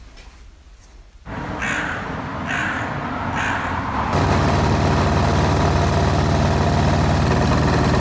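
A crow caws three times, about a second apart. Then a tap runs hard into a stainless-steel sink for about six seconds and stops suddenly.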